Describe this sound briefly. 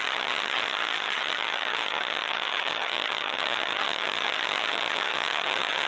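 Steady rushing hiss of wind and road noise in a BMW E36 M3 race car at speed. The straight-six engine is faint beneath it, its pitch drifting slowly up and down.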